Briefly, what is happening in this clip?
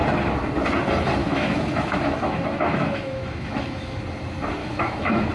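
Komatsu tracked excavator's diesel engine and hydraulics running steadily as its bucket tears into a wooden building. Timber and debris break and fall in a series of sharp crashes.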